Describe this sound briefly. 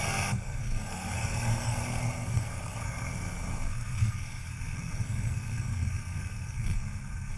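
Audi B7 S4's 4.2-litre V8 through a Stasis aftermarket exhaust, heard at the tailpipes while driving. The revs climb and break at two upshifts, hold steady for a while.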